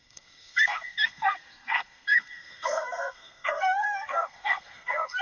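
A pack of hare-hunting dogs giving tongue as they run, a string of about a dozen short, high yelps, some sliding up or down in pitch, beginning about half a second in. This is the cry of hounds working a hare's trail.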